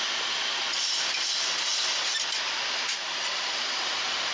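Steady rushing cockpit noise of a Boeing 737-800 in flight on approach. About a second in comes a quick run of short clicks and rustles from hands at the glareshield controls, ending in a single sharp click near three seconds.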